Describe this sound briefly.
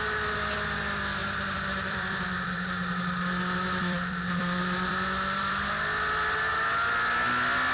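Motorcycle engine heard from on board, with wind rush. The engine note drops as the bike brakes from about 100 mph and changes down into a corner, holds low and steady while it leans through.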